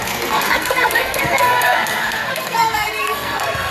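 Many overlapping voices of players and spectators talking in a gym hall, with short sharp clicks scattered through.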